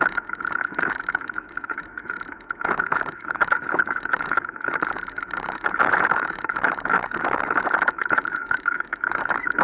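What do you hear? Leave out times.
Mountain bike ridden fast down a bumpy forest dirt trail: continuous rattling and clatter of the bike over the rough ground, over a steady high-pitched buzz.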